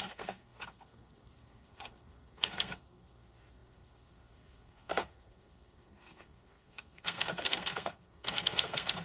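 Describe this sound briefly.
Typing on a 1960 Olympia SM-4 manual typewriter: fast runs of typebar and key clacks broken by short pauses.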